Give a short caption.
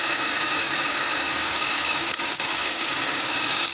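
Homemade mini electric belt sander: a few faint handling clicks.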